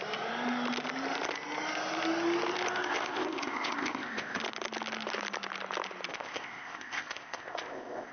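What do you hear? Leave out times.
Diesel engine of a Freightliner rear-loader garbage truck pulling away.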